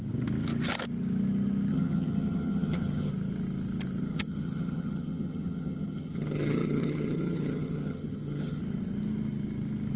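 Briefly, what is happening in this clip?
Quad bike (ATV) engine running on an off-road trail, holding a steady note.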